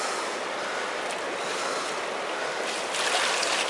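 Steady rushing of a fast-flowing river, swelling slightly about three seconds in.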